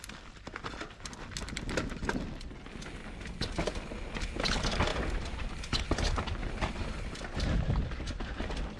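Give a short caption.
Canyon Torque mountain bike descending a rough dirt trail at speed: wind rumbling over the microphone, tyres running over dirt and stones, and the chain and frame rattling and clicking over bumps.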